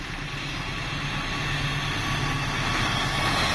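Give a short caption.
A CC206 (GE C20EMP) diesel-electric locomotive and its passenger coaches running through a station at speed without stopping. Engine and wheel-on-rail noise build up, stay loud with steady wheel clatter for a long stretch.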